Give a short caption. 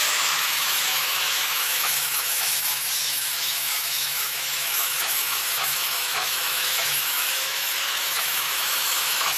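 Angle grinder with a flap disc grinding the corner of a steel flat bar to round it off: a steady, loud rasp over the motor's whine.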